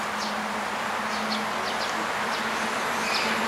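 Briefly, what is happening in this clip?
Outdoor park ambience.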